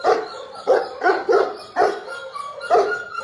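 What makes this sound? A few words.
dog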